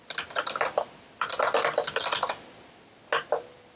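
Typing on a computer keyboard: two quick runs of keystrokes with a short pause between, then two louder single key presses about three and a half seconds in.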